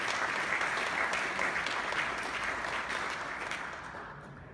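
Audience applauding in a large room, the clapping dying away over the last second or so.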